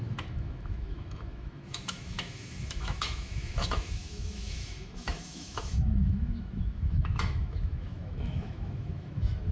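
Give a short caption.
Light clicks, taps and rubbing of small metal parts as a miniature hydraulic cylinder and its pivot pin are handled and taken off an RC bulldozer's blade mount, over a low steady hum.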